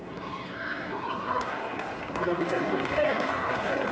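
Indistinct voices around a tennis court: a high-pitched voice held for about a second near the start, then a mix of untranscribed talking and crowd murmur that grows louder.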